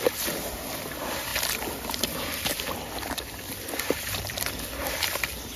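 Hands kneading wet sand cement in a basin of water: continuous wet squishing and sloshing with gritty grinding. There are small clicks of grains throughout and a couple of sharper ticks.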